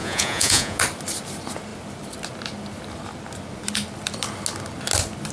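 Thin clear plastic Spigen Air Skin case being pressed and clipped onto an iPhone 7 Plus: a few sharp plastic clicks and snaps, a pair about a second in and a cluster near the end, with faint handling rustle between.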